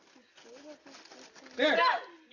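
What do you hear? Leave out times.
Excited children's voices calling and shouting.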